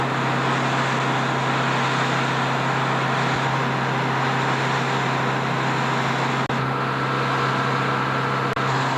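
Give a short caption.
Steady mechanical drone of airport ground support equipment running: a strong low hum with a steady higher whine over it.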